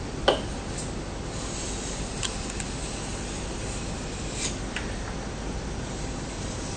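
Knife blade being stroked across a wet 1000/4000-grit combination whetstone: faint, soft scraping with a few light clicks, the sharpest about half a second in.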